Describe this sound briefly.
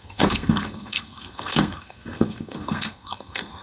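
A man chewing a mouthful of sticky rice close to the microphone, with scattered short wet smacks and clicks.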